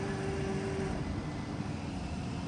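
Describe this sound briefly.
Diesel engine of a Freightliner M2 truck, a 6.7 L Cummins, running under power-take-off load while the Altec DC47-TR digger derrick's hydraulics drive the boom downward. A steady hydraulic whine sits over the engine rumble, and its pitch shifts a few times as the controls are worked.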